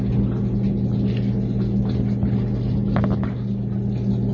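A ladle scoops thick coconut-milk vegetable stew from a metal pot into a bowl, with faint wet sounds and a few soft clicks about three seconds in. A steady low hum runs underneath.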